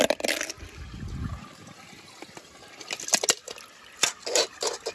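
Water splashing as a small toy car is dunked in a bowl of water, then several short splashes and knocks near the end as a wet plastic capsule is handled.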